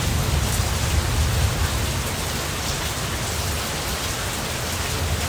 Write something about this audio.
Sound effects > Natural elements and explosions
Rainstorm, Lightning & Thunder 2
Heavy rainstorm with occasional lightning bolts and thunder. Recorded in Tulsa, OK on the evening of September 20, 2025.
bolt, lightning, lightning-bolt, rain, rainstorm, storm, thunder, thunderstorm, weather